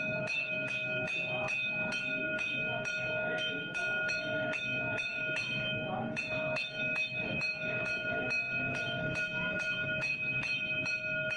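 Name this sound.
bell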